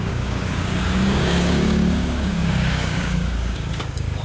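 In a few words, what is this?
engine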